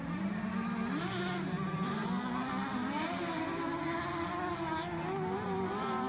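Autocross race cars running hard round a dirt track, engines revving up, dropping back and climbing again with the gear changes.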